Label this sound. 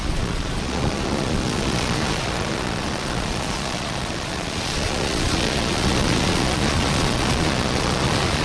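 ocean waves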